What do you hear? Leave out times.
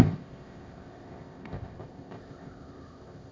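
Aerial fireworks bursting.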